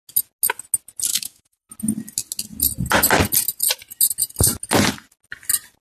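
Glass bangles clinking and jingling on the wrists while green chillies are cut by hand with a small knife, with irregular light clicks and two duller, louder knocks in the middle.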